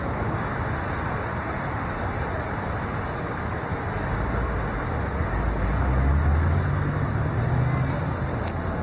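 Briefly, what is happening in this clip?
Steady hum of road traffic.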